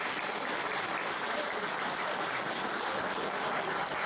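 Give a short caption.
Audience applauding: a dense, steady round of clapping from many people.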